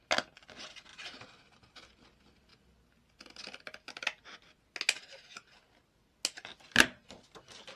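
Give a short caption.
Scissors snipping through paper and card.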